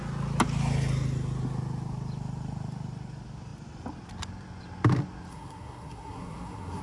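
A motor vehicle engine running with a steady low hum, louder over the first couple of seconds and then easing off. A few sharp clinks come about half a second in and again around four and five seconds in, as a metal can and bottles are handled.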